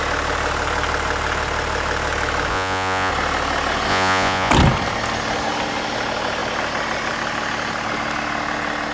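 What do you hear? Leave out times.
Hino Liesse II's 1HD straight-six diesel idling steadily.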